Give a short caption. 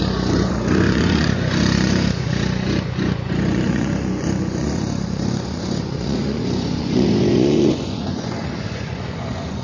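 Small air-cooled single-cylinder four-stroke engines of Honda ATC70 and ATC110 three-wheelers riding around a field. They are revved up and eased off again and again, so the pitch rises and falls, with abrupt drops where the throttle is shut.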